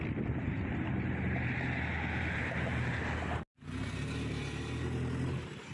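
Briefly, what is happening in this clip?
An engine running steadily at a low pitch.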